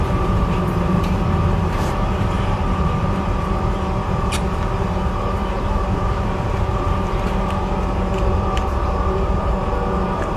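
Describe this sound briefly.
Steady machine hum holding several fixed tones.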